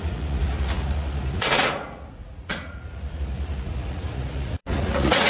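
Metal cooking grates set down into a gas grill, clanking twice: once about two seconds in and again near the end, with a small click between them, over a low steady rumble.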